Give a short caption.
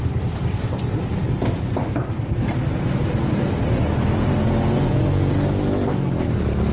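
Large knife scraping the scales off a trevally on a wooden chopping block, a run of short scrapes and clicks.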